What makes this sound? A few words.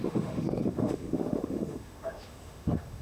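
livestock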